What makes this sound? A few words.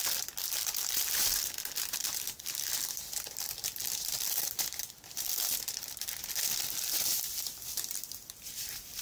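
plastic packaging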